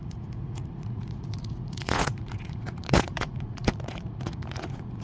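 Plastic bag of trading cards crinkling as it is opened and the cards are handled and slid out: a run of light crackles, with two louder rustles about one and a half and three seconds in.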